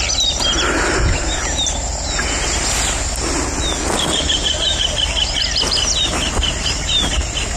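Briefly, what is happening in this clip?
Birds chirping and trilling with many short high calls, including a rapid run of repeated notes, over a steady faint high hiss.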